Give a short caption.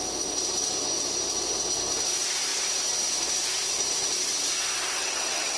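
Flux-cored arc welding: the welding arc gives a steady hiss, with a steady high whine under it. The sound changes briefly.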